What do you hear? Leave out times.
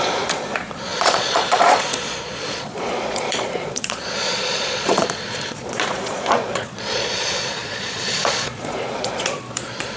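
Close-up eating sounds of beef meatballs in spicy broth: chewing and biting, with repeated sharp clicks of a metal fork and knife against the tray as the meatballs are cut.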